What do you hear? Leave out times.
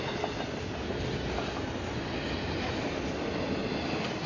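Double-stack intermodal freight train rolling past at speed: a loud, steady rumble with the clickety-clack of its wheels on the rail, and a high wheel squeal that comes and goes.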